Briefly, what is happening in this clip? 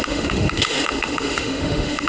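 A chest-mounted action camera knocks and rattles against its mount in fast, irregular clicks. Under the knocking is the steady low rumble of a mountain bike rolling fast down a dirt single-track trail.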